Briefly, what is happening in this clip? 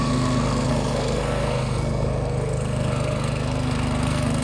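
9 HP Honda power tiller's single-cylinder petrol engine running steadily at full throttle under load, driving its PTO rotary plough as it cuts the soil and throws it to one side.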